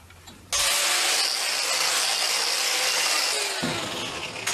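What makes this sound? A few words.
angle grinder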